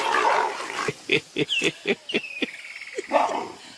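Animal calls: a noisy stretch, then a quick string of short, sharp yelping calls about a second in, one sliding down in pitch, followed by a thin held tone and another call near the end.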